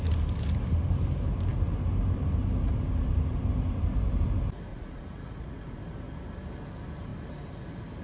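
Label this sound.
car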